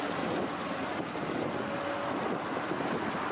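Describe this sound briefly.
Long-reach excavator running: steady engine and hydraulic noise with a steady whine that fades in and out.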